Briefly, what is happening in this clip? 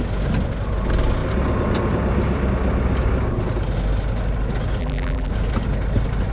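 Bus engine and road rumble heard from inside the cab while the bus rolls slowly.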